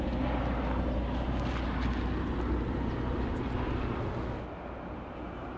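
Steady low drone of a distant engine over outdoor background noise, dropping in level about four seconds in.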